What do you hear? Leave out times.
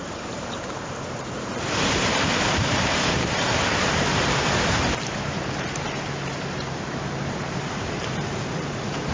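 Sea surf washing and breaking among rocks on a rocky shore, a steady rush of foaming water that swells and ebbs as each wave comes in.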